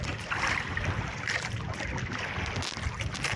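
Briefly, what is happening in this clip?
Water sloshing against the hull of a small wooden outrigger boat, with scattered knocks and taps on the wood as a fishing line is hauled in by hand.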